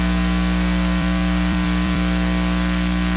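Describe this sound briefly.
Steady electrical mains hum with a constant hiss, unchanging throughout: the noise of the playback and transfer chain under silent archival film.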